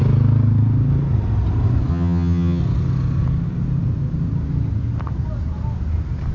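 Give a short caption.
Roadside traffic: a continuous low rumble of vehicle engines and tyres.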